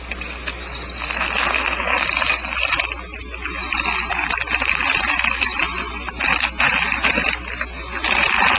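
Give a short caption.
Barn owl nestlings hissing.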